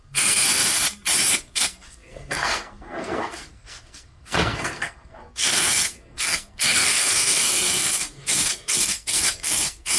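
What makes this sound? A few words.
aerosol spray can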